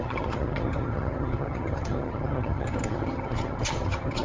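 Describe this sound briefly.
Small hex driver turning the screws of a CPU water block's metal mounting plate down until snug: faint, scattered metallic clicks and ticks as the bit seats in the screw heads and the screws turn.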